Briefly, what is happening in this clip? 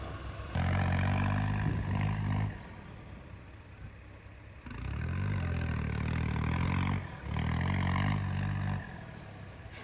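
Heavy diesel farm machinery engines running.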